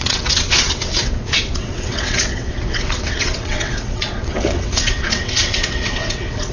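Small plastic candy wrapper crinkling and crackling as it is torn open and worked in the fingers, in quick irregular crackles.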